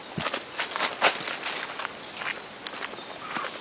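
Footsteps through dry leaf litter and twigs on a forest floor: irregular short rustling steps, busiest in the first couple of seconds.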